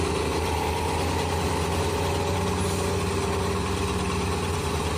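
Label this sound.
tractor engine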